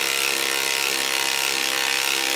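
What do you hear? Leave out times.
Milwaukee M18 Fuel Gen 4 1/4-inch hex impact driver on speed 3 hammering steadily as it drives an 8-inch lag bolt into stacked wood.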